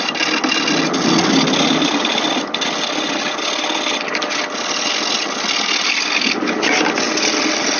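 Sandpaper rubbed by hand over a black-painted wooden frame, a faint steady scratchy hiss, sanding the paint back to a worn finish. One brief louder stroke comes about six and a half seconds in.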